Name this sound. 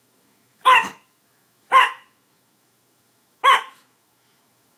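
dog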